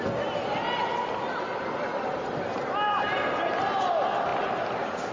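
Arena background of indistinct voices and crowd murmur around a taekwondo bout. A few short, high squeaks come about two and a half to three and a half seconds in.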